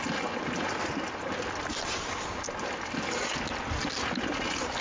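Wet concrete slurry pouring and dribbling from a miniature mixer's chute onto sand, with scattered wet clicks through the middle of the pour.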